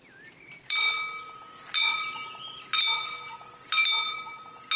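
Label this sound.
crossing bell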